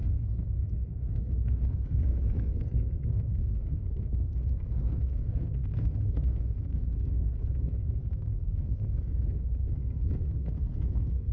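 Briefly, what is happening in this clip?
Vehicle driving on a rough gravel road: a steady low rumble of tyres and engine.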